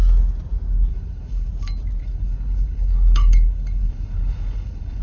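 A few light metallic clinks, two of them ringing briefly, as small metal parts or tools are handled, over a steady low rumble.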